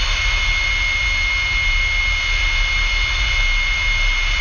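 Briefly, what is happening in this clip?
Pratt & Whitney J57 turbojet of a North American F-100 Super Sabre running steadily: a loud, steady high-pitched whine over a deep rumble.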